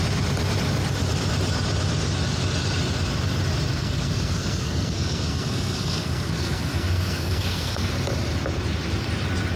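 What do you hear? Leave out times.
BNSF double-stack container freight train passing close by on the rails.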